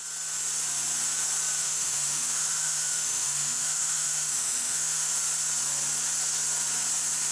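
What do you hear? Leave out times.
Band sawmill cutting through a log. The engine runs steadily under load and the blade hisses through the wood.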